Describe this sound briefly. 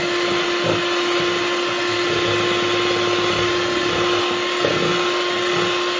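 Handheld electric mixer running, its beaters whisking a thin egg-and-butter batter in a plastic bowl.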